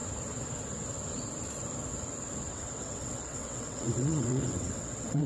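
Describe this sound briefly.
Crickets trilling in a steady high-pitched drone.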